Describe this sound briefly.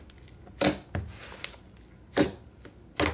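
Hands squishing and folding a thick glitter slime, with sticky crackling and clicks.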